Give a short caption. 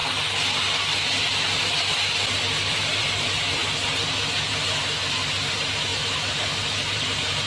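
Whole squid frying in hot oil in a pan, a steady sizzle, with a faint low hum underneath.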